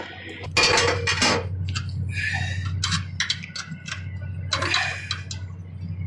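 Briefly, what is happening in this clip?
Metal hand tools clanking and clinking as a wrench is picked up and set against a steel battery lock bar.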